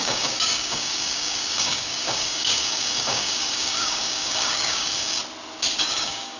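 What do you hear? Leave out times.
CNC electric tube bender with its loading robot working: sharp metallic clicks and clinks from clamps and tube handling.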